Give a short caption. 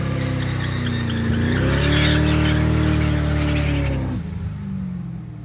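Corvette Z06 and Fox-body Mustang drag-racing street cars revving at the line: two quick revs.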